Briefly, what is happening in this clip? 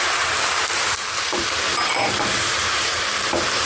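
Raw chicken pieces sizzling as they land in a hot pan of fried onion-and-tomato masala, the hiss starting abruptly and staying steady.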